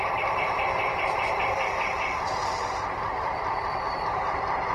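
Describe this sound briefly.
Model diesel locomotive's sound unit running its engine sound as the locomotive creeps forward.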